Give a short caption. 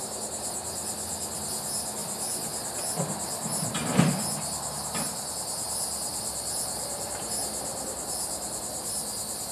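Steady, high, pulsing insect trilling throughout.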